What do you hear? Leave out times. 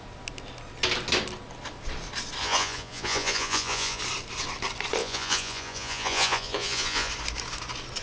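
Cardboard packaging of a boxed CPU being handled: flaps and inserts rustling and scraping, with sharp clicks and knocks now and then.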